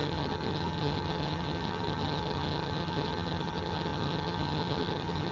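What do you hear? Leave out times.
Steady machinery hum inside the cab of a VL80 electric locomotive.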